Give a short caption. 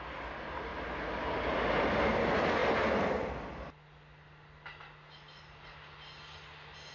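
A JNR Class DD51 diesel locomotive approaches and passes.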